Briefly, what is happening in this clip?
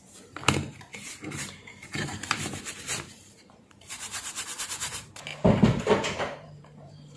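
Soft brush scrubbing back and forth over the solder side of a printed circuit board to clean it with alcohol, in bursts of quick scratchy strokes.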